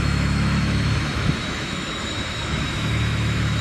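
Steady low mechanical hum that weakens for a couple of seconds mid-way, with a single sharp click about one and a half seconds in.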